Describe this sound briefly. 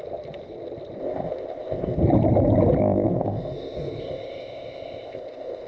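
Underwater ambience recorded from within a camera housing while scuba diving: a steady muffled water rush with small clicks.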